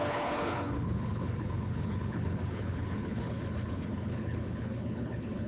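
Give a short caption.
A BNSF freight train led by an ES44C4 locomotive sounds its horn in several blasts at a grade crossing, with the crossing bell ringing. The last long blast is the loudest and drops in pitch as the locomotives pass.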